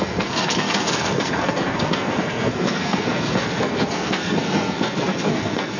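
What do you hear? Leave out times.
Freight train hauled by an NER Class T2 0-8-0 steam locomotive rolling past, its goods wagons' wheels clattering over the rail joints in a dense stream of clicks.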